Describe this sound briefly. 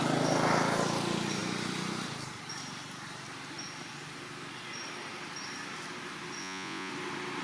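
Two motor vehicles passing one after the other, each engine hum swelling up and fading away.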